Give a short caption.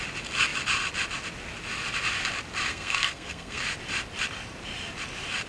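Irregular short rustles and scrapes from a person moving close to the microphone, over a faint steady hiss.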